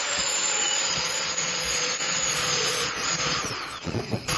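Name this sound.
angle grinder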